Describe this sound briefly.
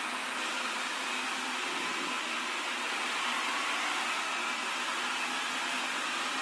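A steady hiss.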